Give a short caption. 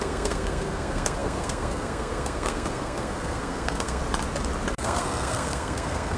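Hot charcoal-grilled chicken and beef kebab sizzling and crackling on its skewer while being basted with sauce: a steady hiss with scattered small crackling clicks.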